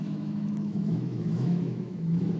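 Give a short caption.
Turbocharged Hemi V8 in a Ford F100 pickup revving hard off-road, its pitch rising and falling repeatedly as the truck pushes through deep mud.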